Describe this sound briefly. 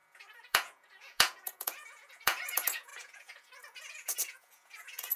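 Hand hammer blows on a hot punch driving through red-hot steel on an anvil.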